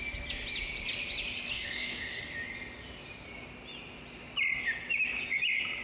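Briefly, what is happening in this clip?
A songbird singing.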